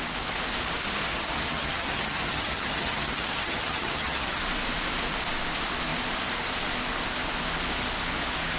Heavy rain getting stronger under a roof
Recorded from a window of a farmhouse. You hear the heavy rain coming down in the garden, water dripping from the roof and the rain getting stronger. In the end there is a weird sound, maybe an airplane.
Recorded in Gasel, Switzerland.
raining, field-recording, drops, raindrops, atmosphere, dripping, ambiance, storm, ambient, soundscape, nature